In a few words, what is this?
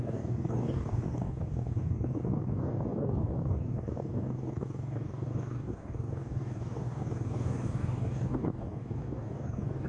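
vehicle engine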